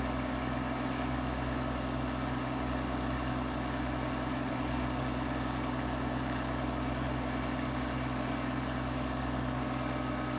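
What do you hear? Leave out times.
The engine of a wooden passenger ferry boat running steadily while under way, a constant loud drone with a steady hum in it, with water rushing along the hull.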